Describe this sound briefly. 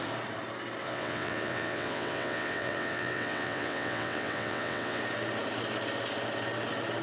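Large scroll saw running, its blade moving rapidly up and down as it cuts a wooden board along a template line. A steady mechanical drone with a few brief dips in level.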